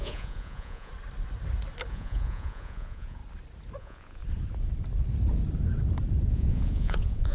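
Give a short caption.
Fishing from a small aluminium jon boat.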